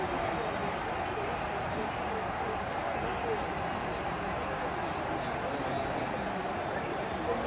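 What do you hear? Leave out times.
Stadium football crowd.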